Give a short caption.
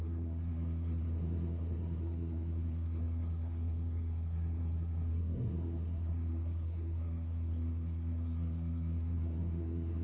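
Twin Otter's Pratt & Whitney Canada PT6A turboprop engines and propellers droning steadily in cruise, heard inside the cabin as a loud, deep hum.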